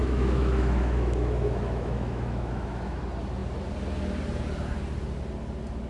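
A motor vehicle's engine running nearby: a steady low hum, loudest about half a second in and slowly fading.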